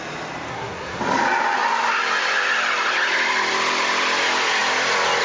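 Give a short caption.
Pontiac Firebird Trans Am doing a burnout.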